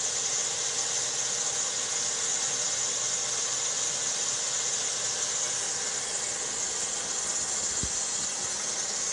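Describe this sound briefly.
Steady mechanical hum with a strong high hiss, from machinery running, with a few faint clicks.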